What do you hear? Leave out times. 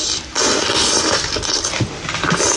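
Close-up eating sounds: repeated wet sucking and slurping as shellfish meat is pulled from the shells, with chewing and small clicks of shell between them.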